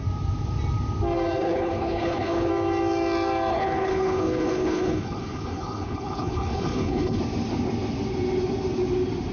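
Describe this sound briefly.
Horn of a CSX freight train's lead locomotive, a rebuilt CM44AC, sounding the grade-crossing pattern as the train approaches: long, long, short, long, over the growing rumble of the two diesel locomotives. After the last long blast the locomotives pass close by, and autorack cars roll past with their wheels clattering on the rails.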